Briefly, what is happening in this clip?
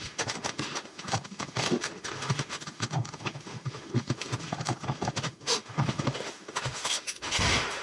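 Hands working a plastic fiber-optic terminal box and flat drop cable.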